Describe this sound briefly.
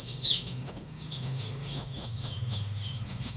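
Caged branjangan (Horsfield's bush lark), parva type, singing continuously in full voice: a fast, unbroken stream of high chirps and trills.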